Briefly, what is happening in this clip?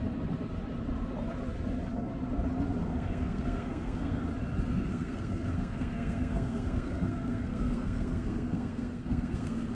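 Electric passenger trains standing at station platforms.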